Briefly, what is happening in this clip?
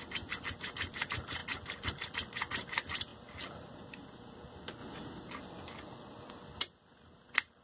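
The seized volume control of a 1950s Bulova tube radio being twisted back and forth by hand as DeoxIT contact cleaner frees its sticky grease.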